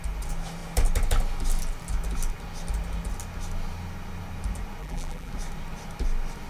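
Scattered clicks and taps of laptop keyboard keys, with a quick cluster of clicks about half a second in and lighter ticks after.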